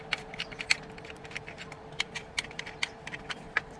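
Irregular light clicks and taps, several a second, from hands handling an aluminium awning arm and its plastic screw knob. A faint steady hum runs underneath.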